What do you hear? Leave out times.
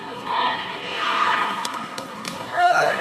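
Voices in a sports arena shouting cheers: drawn-out calls that rise and fall in pitch.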